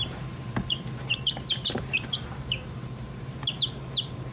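Week-old silkie chicks peeping: short, high chirps, several a second in irregular runs, over a steady low hum.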